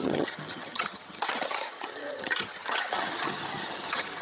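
Skateboard on a smooth concrete skatepark floor during flatground tricks: a series of sharp pops and clacks as the board's tail snaps and the deck and wheels land, about seven in all, the loudest about one and a half seconds in, over the rumble of wheels rolling on concrete.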